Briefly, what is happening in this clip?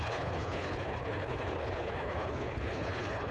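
Boeing 737-800's CFM56-7B turbofan engines spooling up to takeoff thrust.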